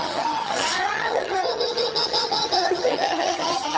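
Several babies laughing together in giggly peals, breaking into a run of quick repeated giggles about two seconds in.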